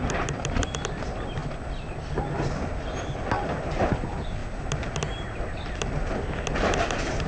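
A loose piece of plastic flapping, heard as irregular light clicks and ticks over a low steady rumble.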